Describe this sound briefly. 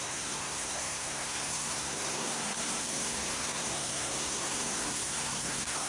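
Steady broadband outdoor background hiss with a few faint clicks and no bird calls.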